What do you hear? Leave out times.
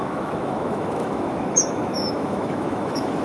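Short, very high bird chirps.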